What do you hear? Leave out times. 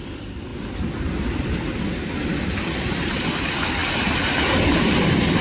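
Sea surf breaking and washing over a pebble beach.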